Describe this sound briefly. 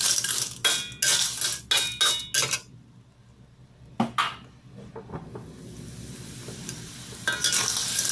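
Clams in their shells being stir-fried in a steel wok.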